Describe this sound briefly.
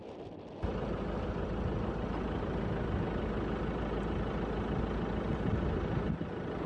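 Vehicle driving on a gravel road, heard from inside the cabin as steady tyre and wind noise.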